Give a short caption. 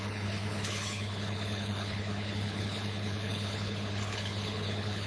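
PDTHR 200 truck-mounted water well drilling rig running as it drills, a loud, steady machine drone with a strong low hum and a noisy hiss and clatter over it.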